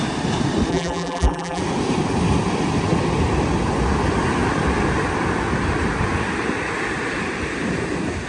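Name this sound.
ocean surf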